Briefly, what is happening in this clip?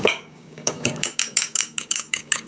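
A fork beating a raw egg in a porcelain cup. After a few light clicks.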